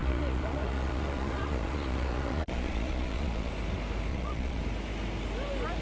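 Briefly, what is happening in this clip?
Allis-Chalmers farm tractor's engine running with a steady low drone.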